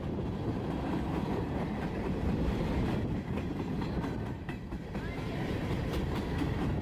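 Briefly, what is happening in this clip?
A long freight train's hopper cars rolling past close by, steel wheels on the rails making a loud, steady rumble with rapid repeated clacks.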